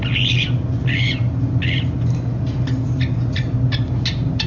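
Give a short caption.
Small pet parrots, a green-cheeked conure and a budgerigar, chirping and clicking: many short high chirps scattered irregularly over a steady low hum.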